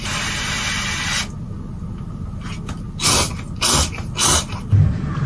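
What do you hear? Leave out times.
Noodles in soup being slurped from a bowl.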